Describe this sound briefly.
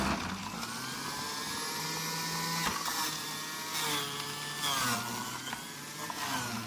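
Electric centrifugal juicer's motor whining as carrots are pressed down the feed chute. Its pitch drops each time a carrot loads it and rises again as the carrot is shredded through, repeatedly, with short crunching clicks.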